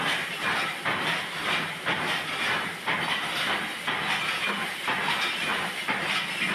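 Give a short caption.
Workshop machinery running with a continuous dense clatter of many quick irregular strokes and a steady hiss underneath.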